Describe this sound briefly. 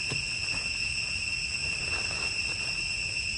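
Steady, high-pitched insect drone that holds one even pitch throughout, with faint scattered ticks and rustles of dry leaf litter over it.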